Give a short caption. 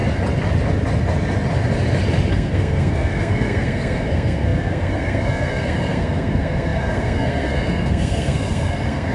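Freight train of container wagons rolling past, a steady heavy rumble of wheels on rail.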